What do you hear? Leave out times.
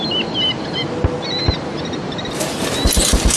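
Birds chirping, a quick series of short up-and-down chirps.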